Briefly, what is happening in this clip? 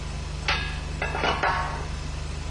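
Scattered light metallic clinks and taps, about a dozen spread irregularly, from tools and nuts being handled while the cylinder head of an MZ 250 two-stroke engine is bolted down, over a steady low hum.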